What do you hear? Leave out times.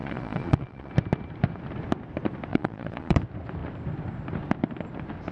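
Aerial fireworks display.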